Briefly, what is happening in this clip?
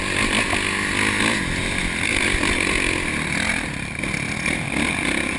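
Dirt bike engine heard up close from a camera mounted on the bike, revving up and down repeatedly as the rider works the throttle on sand.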